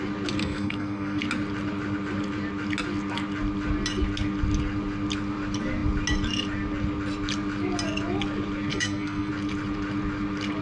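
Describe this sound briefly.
Eating sounds: a metal spoon and fork clinking and scraping on a plate of rice, with wet chewing and mouth sounds, over a steady low hum.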